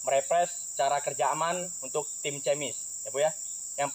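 Steady high-pitched drone of insects, with a man speaking in short phrases over it.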